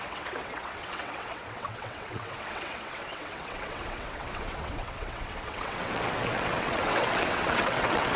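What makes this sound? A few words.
waves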